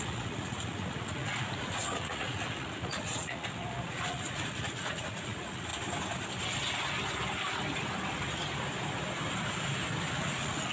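Steady low rumble of nearby road traffic, with scattered light clicks and plastic rustling as ice is handled in a plastic bag.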